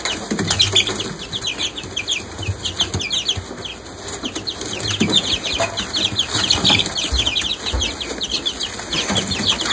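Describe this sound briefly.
A brood of young chicks peeping constantly, many short high peeps overlapping.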